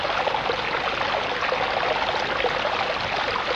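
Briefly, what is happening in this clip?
Water from a small stone spring running and trickling steadily over rocks into a pool.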